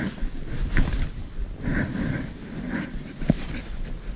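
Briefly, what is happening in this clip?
Footsteps crunching through snow and trekking poles planting, in irregular bursts, with a hiker breathing hard.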